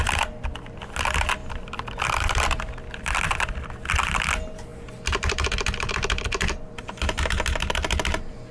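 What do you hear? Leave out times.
Typing on a Feker JJK84 75% mechanical keyboard with Gateron Milky Yellow linear switches and XDA-profile keycaps. The keystrokes come in short bursts separated by brief pauses.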